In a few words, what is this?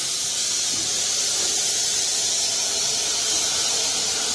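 steam locomotive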